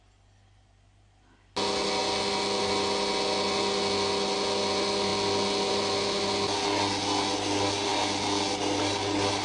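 Stand mixer's motor running steadily with a whine as its dough hook kneads flour into a yeast dough. It starts suddenly about one and a half seconds in, the pitch of the whine shifts about two-thirds of the way through as the dough comes together, and it cuts out for a moment near the end.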